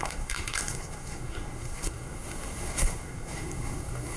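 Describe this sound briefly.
Cooked king crab leg shell being cracked and snapped apart by hand: a run of sharp crackles and cracks.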